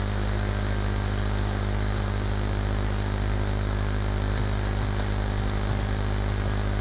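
Steady low electrical hum with a background hiss, unchanging throughout.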